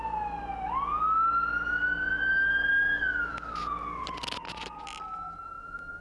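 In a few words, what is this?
siren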